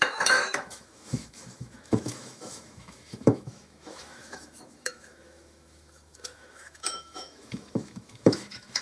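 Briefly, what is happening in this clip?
Stainless steel measuring cup and metal spoon clinking, tapping and scraping as shortening is scooped from a tub and packed into the cup.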